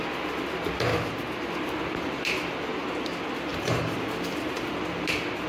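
Knife tapping against the tray while cutting set lauki barfi into pieces: about five sharp clicks at uneven intervals, over a faint steady hum.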